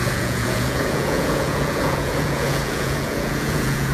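Motorboat engine running steadily at towing speed, a constant low hum, with water churning in the wake behind the boat.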